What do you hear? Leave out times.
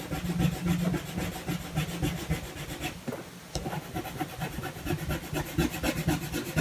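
Orange coloured pencil scratching across black card in quick, repeated short strokes as fur is drawn in.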